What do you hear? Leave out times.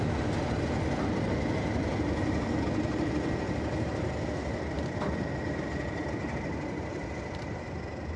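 Two Class 37 diesel locomotives working in tandem, each with an English Electric V12 engine, passing close by with two flask wagons.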